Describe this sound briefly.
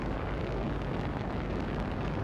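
Paramotor engine and propeller running steadily in flight, a loud continuous drone.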